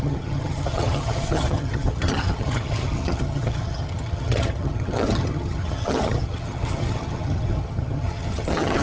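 Clear plastic tackle boxes knocking and clattering as they are handled and lifted out of a boat's deck storage hatch: scattered short knocks, with a denser clatter about eight and a half seconds in, over a steady low rumble.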